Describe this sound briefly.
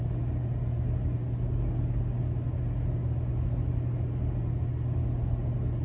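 Steady low hum and rumble of room noise in a gym weight room, unchanging throughout.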